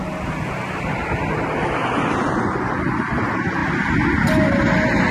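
Wind buffeting the microphone over a steady rushing background, with the low gusts growing stronger and louder in the second half.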